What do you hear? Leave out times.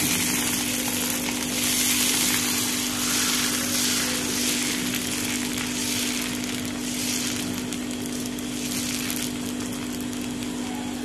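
Dosa batter sizzling on a hot tawa as it is poured and spread in circles with a ladle.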